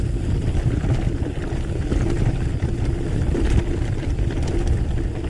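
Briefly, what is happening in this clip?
Mountain bike rolling along a dirt and gravel singletrack: a steady low rumble from the tyres on the trail, with scattered sharp ticks and clicks from stones and the bike's rattling parts.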